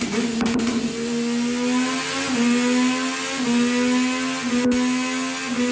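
Triumph Daytona 675's inline three-cylinder engine, breathing through Delkevic headers and a PipeWerx silencer, running at high revs under load on a dyno. The pitch climbs slowly, with a slight dip and recovery about once a second.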